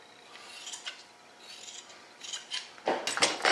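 Fiberglass cloth being handled by gloved hands: a few short, crisp rustles, with a louder cluster near the end.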